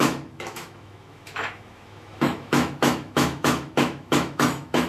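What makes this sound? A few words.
hammer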